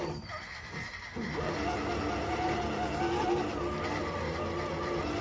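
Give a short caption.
Electric motor and gear drive of an RC crawler whining as it drives.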